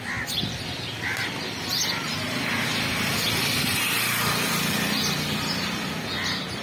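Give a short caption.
Crows cawing repeatedly, with other bird calls around them.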